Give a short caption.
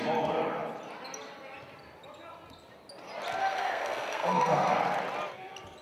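Live game sound in a basketball gym.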